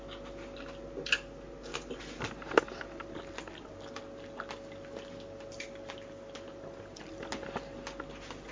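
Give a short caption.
Someone chewing and biting food close to the microphone: irregular small crunches and clicks over a faint steady hum.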